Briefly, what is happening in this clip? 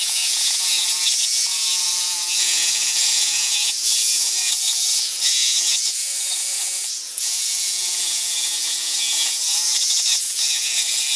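Electric drill running a wire wheel against the rusty metal table of an old jigsaw, wire-brushing off the rust: a steady motor whine under a harsh scratching hiss.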